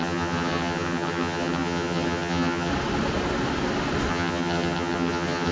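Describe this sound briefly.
Steady mechanical drone with a few held tones, unchanging in level, from the machinery at work while the lifeboat is recovered up the slipway into the boathouse.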